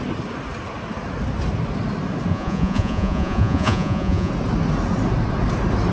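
Steady low rumble of wind on the microphone and tyre noise from a bicycle rolling along a paved trail, with two faint clicks about two and a half and three and a half seconds in.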